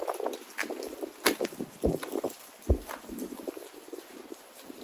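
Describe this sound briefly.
Close handling noise of denim char cloth, a chert flake and a dry fibrous tinder bundle being worked in the hands: uneven rustling and crackling with many small sharp clicks.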